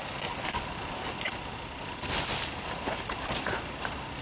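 Footsteps on a forest trail: scattered faint crackles and clicks with a few short rustles, the loudest rustle near the end.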